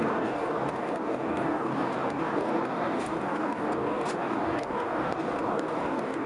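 Downtown Line MRT train running through a tunnel, heard from inside the car: a steady noise of wheels on rails and tunnel rumble at an even level, with faint scattered clicks.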